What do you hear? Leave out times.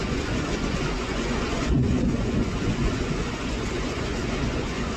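Heavy rain falling steadily on the roof of a parked truck, heard from inside the cab.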